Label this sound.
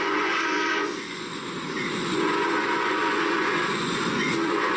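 train horn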